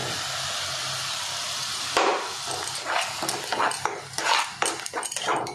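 Mustard paste sizzling in hot oil in a non-stick pan, a steady hiss; about two seconds in, a steel spoon starts scraping and stirring it in the pan with quick, irregular knocks.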